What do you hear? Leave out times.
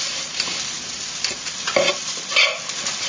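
Rainbow trout frying in a pan on high heat, a steady sizzle, over irregular scrapes and taps of a metal fork crushing boiled new potatoes against the side of a non-stick saucepan.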